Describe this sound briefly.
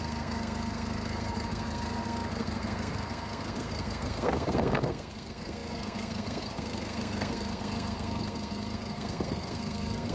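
Riding lawn tractor's engine running steadily while it pushes a red riding mower with its front blade.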